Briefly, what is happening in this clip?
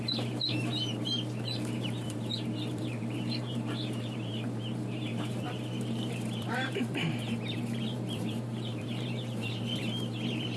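A brood of newly hatched Ancona ducklings peeping nonstop, many high-pitched peeps overlapping.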